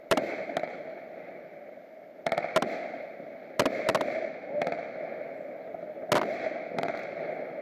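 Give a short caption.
A fireworks display.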